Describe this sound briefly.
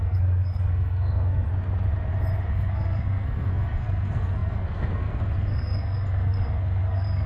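Polaris utility vehicle's engine running steadily while driving on a dirt road.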